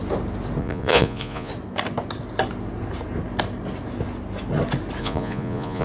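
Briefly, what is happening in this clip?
Stiff clear plastic blister packaging being handled and opened by hand: scattered crinkles and clicks.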